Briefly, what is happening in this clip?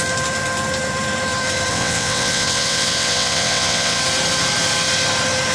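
Wire feeder of a flux-cored arc welding machine running, its drive rolls feeding wire off the spool.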